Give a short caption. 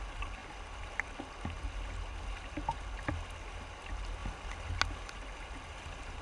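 Fast river water rushing over rocks in a steady wash.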